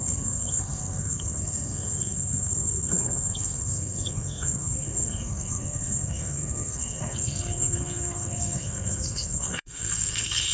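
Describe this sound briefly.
Steady high-pitched insect chorus, a fine rapid trill, over a low outdoor rumble.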